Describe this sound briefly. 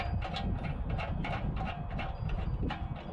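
Irregular metallic clicks and taps of pliers turning a conduit locknut ring inside a metal time-switch enclosure, over a low rumble.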